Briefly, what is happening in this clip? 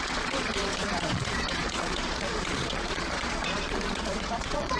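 Audience applauding, with individual claps standing out and people's voices talking through it.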